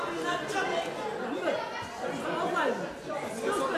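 Many people talking at once: overlapping chatter of spectators and corner teams, echoing in a large hall.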